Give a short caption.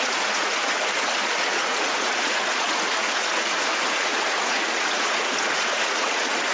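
A stream flowing.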